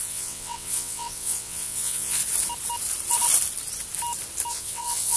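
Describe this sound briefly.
Metal detector's audio signal.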